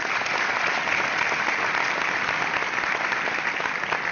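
Audience applauding, a dense steady clapping that eases a little near the end.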